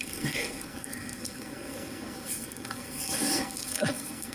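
Light water splashing and sloshing around people wading, with a few small clicks early on, a brief splash about three seconds in and one sharp plop near the end.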